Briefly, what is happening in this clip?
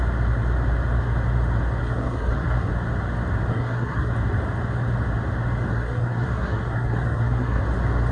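Commuter train running between stations, heard from inside the passenger car: a steady low rumble with wheel and track noise that barely changes in level.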